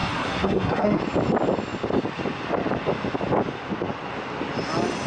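Double-stack intermodal freight train's well cars rolling past close by: a steady rumble of steel wheels on rail, broken by many short clanks and rattles from the cars.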